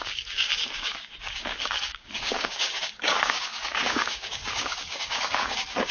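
Boots crunching over icy, snow-covered ground while road salt is scattered onto the ice: a run of irregular gritty, scratchy crunches, a few each second.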